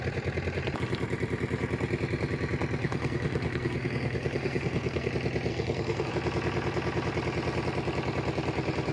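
Stationary single-cylinder diesel engine driving a water pump, running steadily with an even, rapid beat; it gets suddenly louder near the end.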